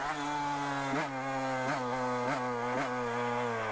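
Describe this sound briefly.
Yamaha YZ125 two-stroke single-cylinder dirt bike engine, heard from the rider's seat while riding.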